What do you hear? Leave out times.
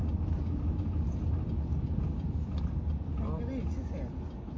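Steady low rumble of a car driving, heard inside the cabin.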